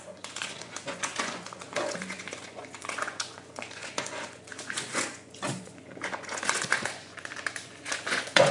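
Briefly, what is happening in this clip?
Kitchen food-preparation handling: plastic packet wrappers crinkling while plates and cutlery clink and knock irregularly, with a few louder clatters.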